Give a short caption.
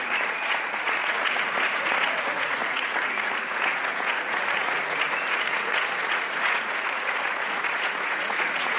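Audience applauding, dense steady clapping throughout.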